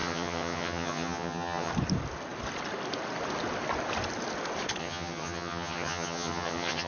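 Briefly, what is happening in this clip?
Lake water splashing and lapping against the hull of a moving Perception Rambler kayak, with scattered drips and small splashes and wind buffeting the microphone.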